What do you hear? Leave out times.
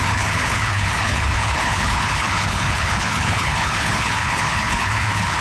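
Model train running on the layout: a steady rolling hiss of wheels on rail with a low hum underneath.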